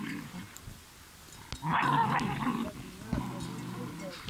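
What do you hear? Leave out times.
Two young dogs play-fighting, growling in short irregular bursts throughout. A few sharp knocks cut in.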